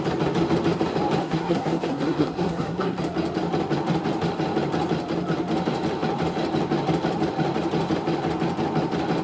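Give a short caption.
CNY E900 computerized embroidery machine stitching a design: the needle runs in a fast, even rhythm while the embroidery unit moves the hooped fabric, the machine working smoothly.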